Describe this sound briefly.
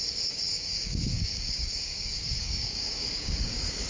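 Insects chirring steadily in a high, pulsing band.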